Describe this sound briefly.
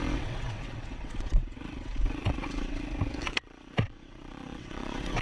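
Off-road dirt bike engine revving up and down as the throttle is worked over rough trail. The engine drops off briefly several times, and sharp knocks and clatter come from the bike over bumps.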